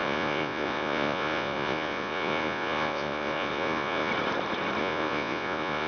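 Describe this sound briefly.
Steady noise inside a car's cabin while the car sits stopped, with no distinct separate sounds.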